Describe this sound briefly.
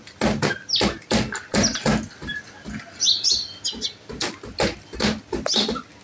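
Indian ringneck parakeet giving short high chirps among many sharp clicks and taps as it climbs over the wire cage, its beak and feet gripping the bars.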